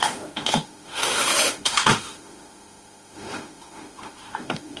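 Rotary cutter slicing through sewn quilting fabric along an acrylic ruler on a cutting mat, a short rasping cut a little over half a second in and another starting near the end. A few light clicks come from the ruler and cutter being handled.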